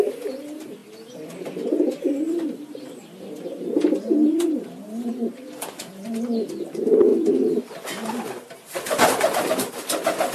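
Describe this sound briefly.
Several domestic pigeons cooing over and over, their low rolling coos overlapping.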